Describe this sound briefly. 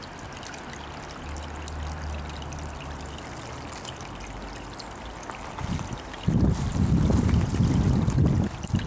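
Water trickling steadily down a small stone cascade into a garden pond.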